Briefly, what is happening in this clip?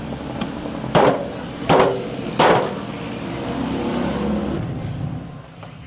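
Chopping with a knife on a wooden board: about a dozen sharp single strokes at uneven intervals, some in quick pairs.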